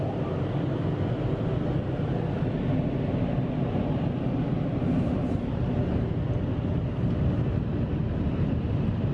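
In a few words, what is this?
car wash dryer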